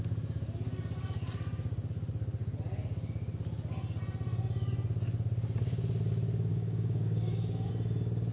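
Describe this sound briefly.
Low hum of a motor vehicle engine, swelling and fading in level, with a faint, evenly pulsing high tone throughout.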